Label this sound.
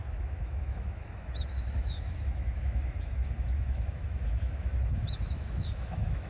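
bird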